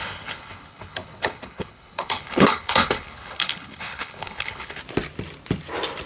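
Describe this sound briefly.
Needle-nose pliers clicking and scraping against a metal binder-ring mechanism as it is pried out of a planner binder.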